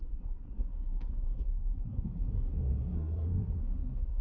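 Engine and road noise heard from inside the cab of a 2024 Swift Escape 694 motorhome on the move, the engine note building and rising a little from about halfway as it accelerates. A few light knocks or rattles sound over the rumble.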